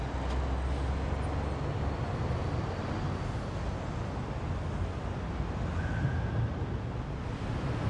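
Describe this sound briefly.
Steady low rumble of motorway traffic on the bridge overhead, heard from underneath it.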